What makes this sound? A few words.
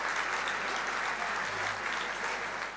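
applause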